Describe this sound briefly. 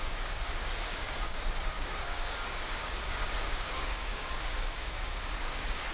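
Small sea waves washing onto a sandy beach, an even hiss of surf, with wind buffeting the microphone as a low rumble underneath.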